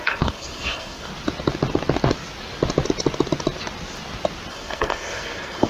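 Stylus tapping on a tablet screen, tapping out short dashes: a scatter of small sharp clicks, some in quick clusters and some alone.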